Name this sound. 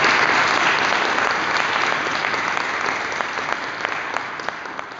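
audience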